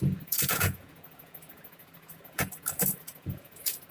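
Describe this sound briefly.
Small clicks and rattles of a plastic switch board, socket and small brass screws being handled while the socket is fitted into the board.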